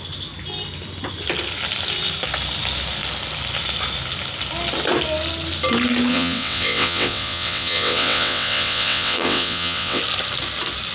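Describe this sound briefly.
Boiled pork sizzling in an aluminium pot now that its cooking water has nearly boiled away, with a steel ladle stirring and clicking against the pot.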